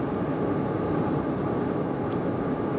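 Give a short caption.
Steady cabin noise of a Bombardier CRJ-700 climbing after take-off: the rush of its rear-mounted General Electric CF34 turbofans and airflow, with a faint steady whine over it.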